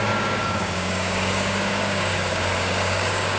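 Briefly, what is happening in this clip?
John Deere 8210T crawler tractor's six-cylinder 8.1-litre diesel running steadily under heavy load while pulling a plough through deep, waterlogged mud.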